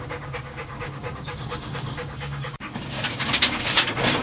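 A dog panting quickly and rhythmically, louder in the second half, over the steady low hum of a moving gondola cable-car cabin.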